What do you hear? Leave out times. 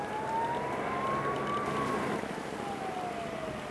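A siren wailing.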